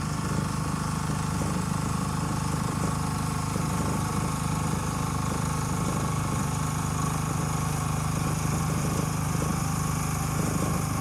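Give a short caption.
Small engine of a JPC PC10 mini excavator running steadily at an even pitch while the machine travels on its tracks.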